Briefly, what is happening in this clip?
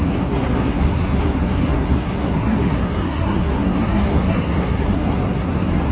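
Xiaomi portable handheld garment steamer running continuously: a steady low hum with a hiss of steam.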